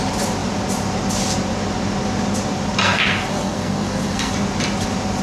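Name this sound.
room hum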